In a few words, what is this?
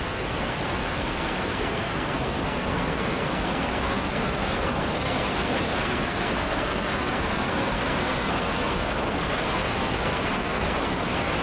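waterfall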